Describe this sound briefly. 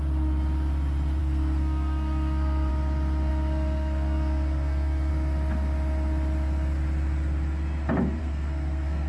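JCB JS130 tracked excavator's diesel engine running steadily while the arm, bucket and swing are worked, with a higher hydraulic whine coming and going.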